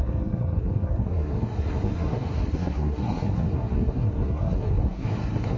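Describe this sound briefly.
Honda CBR motorcycle riding at speed, its engine running under a heavy rush of wind on the microphone.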